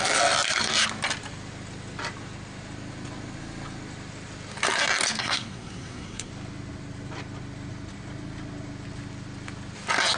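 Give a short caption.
A hard plastic toy case cracking and crunching under a car tyre, in about six short bursts, over the low steady hum of the car's engine.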